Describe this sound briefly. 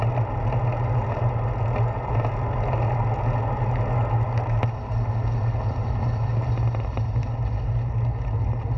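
Bicycle riding, heard through a handlebar-mounted camera.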